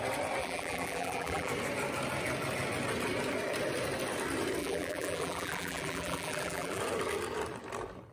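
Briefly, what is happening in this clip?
Jyesa 1005 model diesel locomotive, rebuilt with a modern motor and new bogies, running along the track with a train of freight wagons: a steady whirring and rattling of motor and wheels on the rails.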